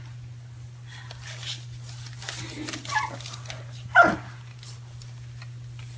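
Young Stabyhoun puppies squeaking, with one short whimper falling in pitch about four seconds in, the loudest sound. Faint rustling as they shift on the bedding, over a steady low hum.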